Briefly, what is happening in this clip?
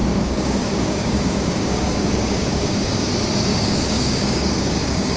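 Steady, even noise of a running electro-galvanizing wire production line, with a low steady hum beneath it and no distinct knocks or changes.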